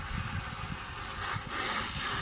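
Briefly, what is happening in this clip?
Hand-held MAPP gas brazing torch flame hissing steadily while it heats the copper pipe joints on an air-conditioner compressor to melt them free. Irregular low rumbles on the microphone come and go under it.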